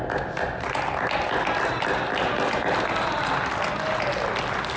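Audience applauding, the separate claps thinning out over the last couple of seconds.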